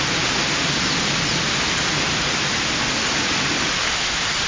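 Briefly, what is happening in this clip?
Steady rushing water noise.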